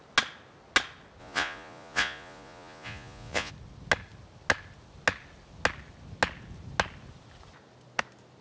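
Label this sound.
hand tool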